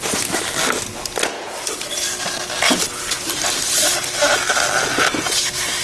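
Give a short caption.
Plastic fuel rail cover being pressed and snapped into place by gloved hands on a Volvo 850's engine.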